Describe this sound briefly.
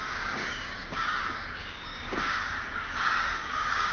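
Many crows cawing, their harsh calls repeating and overlapping without a break.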